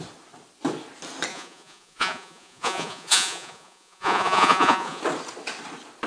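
Camera shutters clicking: scattered single sharp clicks, with a rapid run of shutter clicks about four seconds in that lasts under a second.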